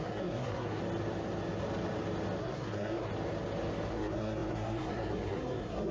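Mercedes-Benz O345 Türk city bus's diesel engine idling, a steady low rumble with a whining tone over it that comes and goes and holds steadier and louder near the end.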